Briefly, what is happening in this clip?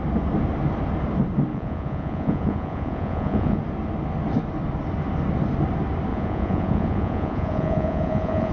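CAF articulated electric multiple unit heard from inside the carriage while running along the line: a steady rumble with frequent wheel clicks over the rails.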